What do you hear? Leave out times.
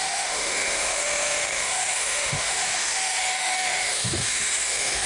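Handheld electric sheep-shearing clipper running steadily, buzzing as it cuts through a sheep's fleece.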